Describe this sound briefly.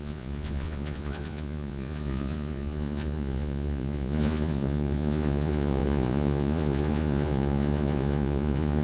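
Jet airliner rolling down the runway after touchdown, heard from inside the cabin.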